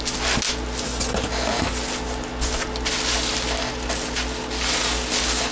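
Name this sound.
packaging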